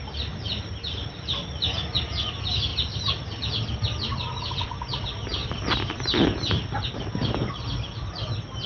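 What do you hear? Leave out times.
Outdoor ambience: a steady, fast, high-pitched pulsing chorus, with a few fainter, lower wavering calls now and then.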